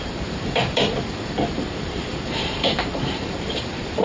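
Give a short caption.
Sharp clicks and light taps from hands handling a racket stringing machine and its tools, about half a dozen spread unevenly.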